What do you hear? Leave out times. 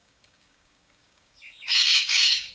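Racket-tailed treepie calling.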